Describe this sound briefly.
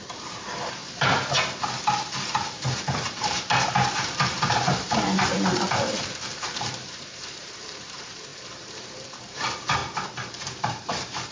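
Spatula scraping and tapping against a frying pan as scrambled egg is chopped and broken into small pieces, over a light frying sizzle. The strokes come in quick irregular runs.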